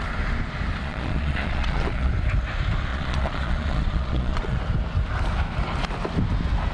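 Strong wind buffeting the microphone: a loud, gusting rumble that rises and falls, with scattered light clicks and knocks.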